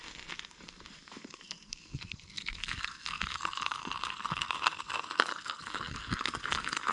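Hot coffee poured from a camp kettle in a steady stream into a wooden kuksa cup, splashing as the cup fills. The pour starts about one and a half seconds in.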